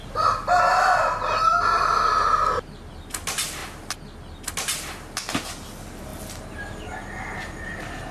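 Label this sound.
rooster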